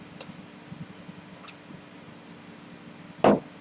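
A drinking glass set down on a tabletop with one sharp knock about three and a half seconds in, after a few faint ticks.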